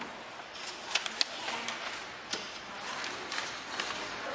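Plastic bin drawer of a GBC ShredMaster Auto+ 60X paper shredder being pulled open, with a few sharp plastic clicks and knocks and rustling paper.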